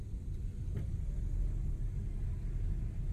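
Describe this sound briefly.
Steady low rumble of a car's engine and tyres on a rough road, heard from inside the cabin while driving.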